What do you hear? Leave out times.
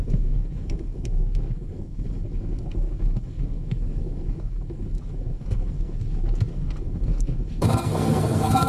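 Low rumble heard inside a car's cabin, with scattered light ticks and clicks, as the car is worked on a shaker test rig that checks for squeaks and rattles.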